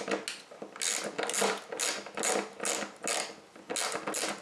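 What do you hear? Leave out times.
Ratcheting screwdriver clicking in quick runs while driving screws into the refrigerator's plastic dispenser housing.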